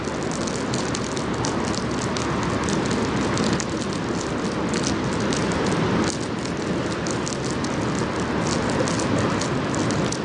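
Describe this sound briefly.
Bulk carrier passing close by: a steady rushing of its bow wave and a low engine rumble, growing slowly louder as the ship comes abreast, over a crackling hiss of rain.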